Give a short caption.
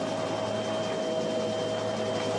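Military rescue helicopter's turbine engines and rotor running steadily, heard inside the cabin.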